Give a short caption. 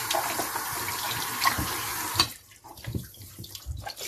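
Tap water running into a sink as a vacuum cleaner part is rinsed, with light knocks of the part being handled under the stream.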